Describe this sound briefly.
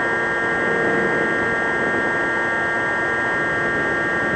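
Radio-controlled airplane's motor and propeller heard through the camera mounted on the plane.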